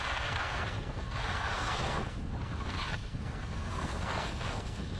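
Wind rumbling on the camera microphone at skiing speed, with skis hissing and scraping over the snow in surges about once a second.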